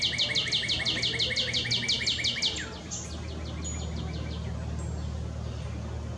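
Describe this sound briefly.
Northern cardinal singing.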